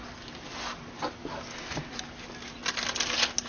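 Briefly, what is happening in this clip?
Hands smoothing and pressing the clear plastic cover film on a diamond-painting canvas.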